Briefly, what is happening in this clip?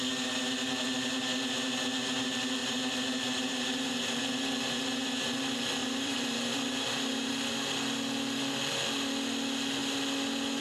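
Multirotor drone's electric motors and propellers, heard close up, humming steadily with a high buzzing whine. The pitch shifts a few times as the throttle changes.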